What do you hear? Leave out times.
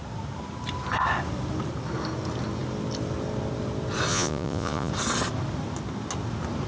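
Mouth sounds of a man eating rice with his hands: chewing.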